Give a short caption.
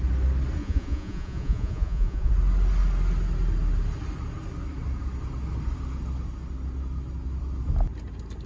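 VW Transporter T6's 2.0 TDI four-cylinder diesel running on test after a new timing belt and water pump, heard from the driver's seat.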